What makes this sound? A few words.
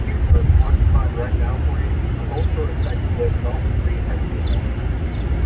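radio scanner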